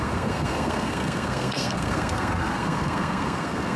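Bicycle riding noise on a wet paved path: wind rumbling on the phone microphone with tyre noise, and a sharp click just under two seconds in.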